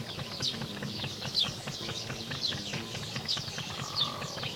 Unnamed Road, Sudan - water pumps along the river Nile-
During a picknick i heared these water pumps struggling to keep Sudan fertile.